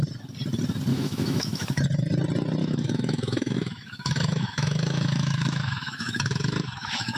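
Small motorcycle engines running and revving, loud and close, with brief dips about four seconds in.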